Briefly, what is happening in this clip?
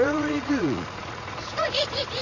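A tractor engine running steadily.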